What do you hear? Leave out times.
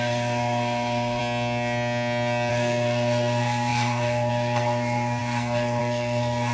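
Corded electric hair clippers: a few handling clicks.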